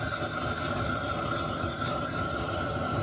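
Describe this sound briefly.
A shovel scraping and tapping on concrete.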